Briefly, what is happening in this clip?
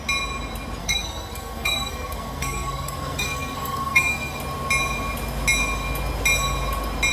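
MBTA EMD F40PH diesel locomotive approaching and passing at low speed, its engine rumble growing louder as it nears.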